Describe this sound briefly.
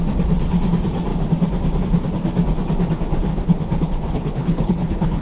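Narrow-gauge train running along the line, heard from aboard: a steady, even rumble of the wheels on the rails, with a faint steady whine above it.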